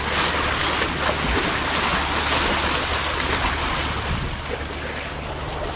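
Sea waves washing and splashing against concrete tetrapod breakwater blocks in rough surf, a steady rushing wash, with wind on the microphone.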